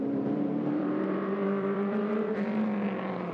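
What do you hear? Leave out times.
Ford Sierra RS500 race car's turbocharged 2.0-litre four-cylinder Cosworth engine under hard acceleration, its pitch climbing through each gear and dropping at the shifts, several times over.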